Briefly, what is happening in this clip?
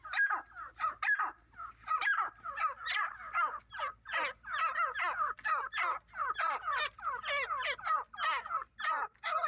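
Grey francolins calling: a fast, continuous run of harsh chattering notes with short rising whistled notes now and then.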